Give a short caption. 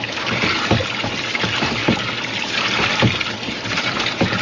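Water sloshing and trickling in a plastic garbage can as an alum solution is poured and stirred into salt water to make a tanning bath, with frequent small knocks throughout.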